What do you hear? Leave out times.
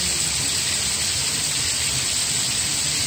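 Steady rain falling, an even hiss with no single drops or thunder standing out.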